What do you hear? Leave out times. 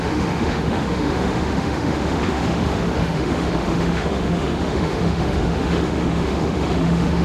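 Water gushing from tubewell outlet pipes and splashing into a concrete channel, a loud steady rush with a low engine hum beneath.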